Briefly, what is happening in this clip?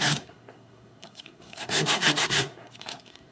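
The cut end of a short piece of white PVC pipe being sanded by hand on a sheet of sandpaper, rubbed rapidly back and forth. The strokes come in four bursts with short pauses between them.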